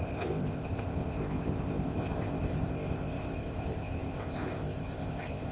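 Steady low hum with a faint high-pitched whine over it, and a few faint soft clicks.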